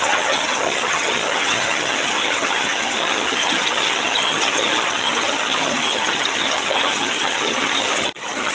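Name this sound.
stream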